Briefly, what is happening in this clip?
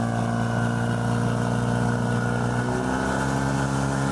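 Portable fire pump engine running at high revs, holding a steady pitch as it drives water through the attack hoses during a firefighting-sport attack.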